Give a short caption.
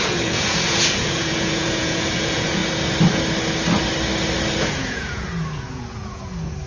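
An electric motor hums steadily.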